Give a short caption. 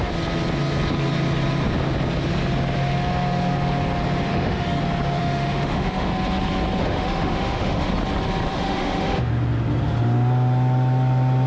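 Snowmobile engine running under way at a steady speed, heard from on the machine.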